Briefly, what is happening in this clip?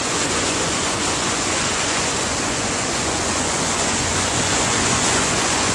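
Fast, muddy floodwater of the overflowing Boquet River rushing and churning: a loud, steady rush of water.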